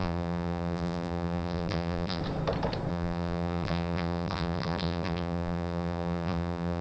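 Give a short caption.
Computer keyboard typing in several short bursts of keystrokes, over a steady low hum.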